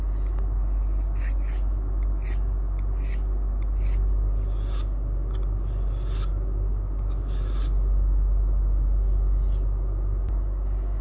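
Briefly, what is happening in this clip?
Hand sanding and filing of an acetate eyeglass frame.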